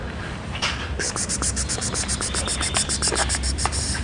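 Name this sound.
kitten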